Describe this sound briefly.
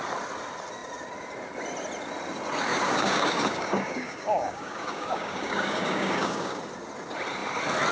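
Radio-controlled scale trucks driving over coarse gravel, with people talking in the background.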